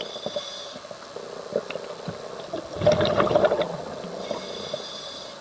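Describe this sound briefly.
Scuba diver breathing through a regulator underwater.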